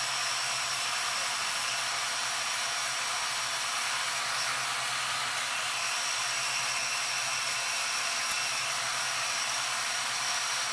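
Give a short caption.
Manual metal lathe running, its spindle and gears giving a steady whine as the chuck turns a steel workpiece.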